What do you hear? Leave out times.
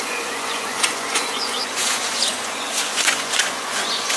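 Insects buzzing outdoors.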